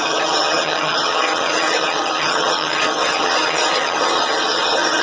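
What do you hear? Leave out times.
General International BS5202 4-inch metal-cutting band saw running while its blade cuts through round metal stock held in the vise: a steady motor whine over the hiss of the cut.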